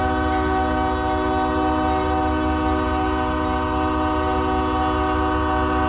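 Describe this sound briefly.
Freight locomotive air horn sounding the grade-crossing pattern.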